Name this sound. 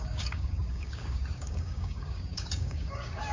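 rooster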